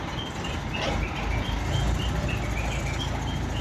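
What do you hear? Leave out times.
A heavy vehicle engine, most likely the mobile crane holding the load, idling with a steady low rumble.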